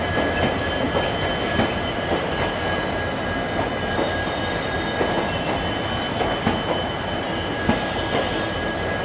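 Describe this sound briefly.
Passenger coaches of an express train rolling past, wheels knocking over the rail joints again and again under a steady rumble, with a thin steady high whine over it.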